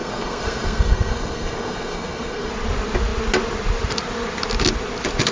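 Honeybees buzzing in numbers around their opened hive, a steady hum, with a few sharp clicks in the second half.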